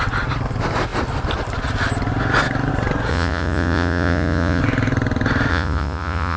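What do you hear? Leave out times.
Royal Enfield Hunter 350's single-cylinder engine running steadily while the bike is ridden over a rough, stony dirt road, with many small knocks and rattles from the bike going over the loose stones.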